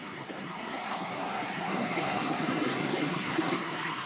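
A motor vehicle's engine running, growing louder about a second in and easing off near the end, as if passing by.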